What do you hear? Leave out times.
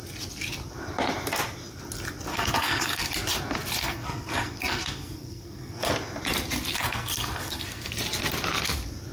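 Hand and spoon working through old, runny slime in a plastic food container to pull out plastic toy lizards: irregular wet squishing and sloshing, broken by sharp clicks and knocks of plastic against the tub.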